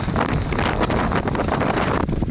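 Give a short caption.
Wind rushing over the camera microphone on a fast mountain-bike descent, mixed with the tyres rolling over dirt and rocks and frequent rattles and knocks from the bike.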